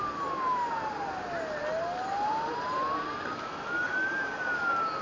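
An emergency vehicle's siren in a slow wail: one long fall in pitch, a slow rise about halfway through, then falling again near the end, over steady background noise.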